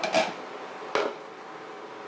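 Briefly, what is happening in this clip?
T-bone steak sizzling on a cast-iron grill pan, with metal tongs clicking against the pan as the steak is turned.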